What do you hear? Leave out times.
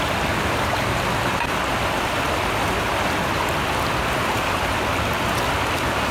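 Steady wash of water along a gravel shore, an even rushing hiss.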